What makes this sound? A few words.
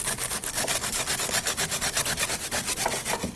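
box grater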